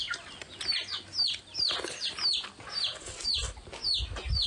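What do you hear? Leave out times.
Chicks peeping.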